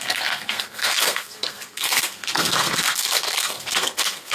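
Packaging crinkling and rustling in quick irregular scrunches as a small mystery pin box and the blind bag inside it are torn open by hand.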